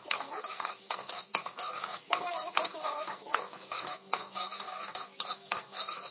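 A spatula stirring and scraping small dry seeds around a metal pan. The seeds rattle and the spatula scrapes in quick, irregular strokes with short squeaks against the pan bottom.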